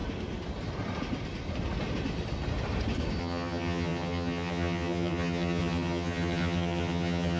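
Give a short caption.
Empty coal hopper cars of a freight train rolling past, their wheels clacking over rail joints.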